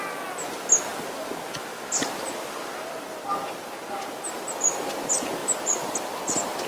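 Long-tailed tits calling: many short, thin, very high-pitched notes in quick succession, coming thicker in the second half, over a faint steady background hum. A brief lower-pitched falling call sounds near the start.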